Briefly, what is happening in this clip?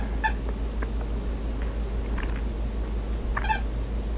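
Mostly quiet, with a handful of faint, short squeaks as a puppy rolls about wrestling a plush chew toy.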